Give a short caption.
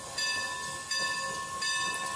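Passenger train pulled by a steam locomotive running along the track, heard from on board.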